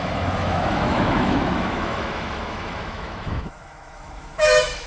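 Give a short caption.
A TSRTC bus approaching and passing.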